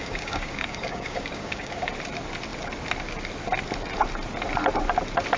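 Scattered underwater clicks and knocks as a spearfisherman handles his speargun, line and a speared fish, picked up through the camera housing. They come more often and louder in the last two seconds, ending in a burst of sharp knocks.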